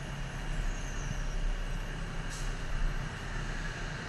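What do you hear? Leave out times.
Motorcycle engine running at a steady cruise under constant wind rush and road noise, picked up by a GoPro Hero 3+'s internal microphone.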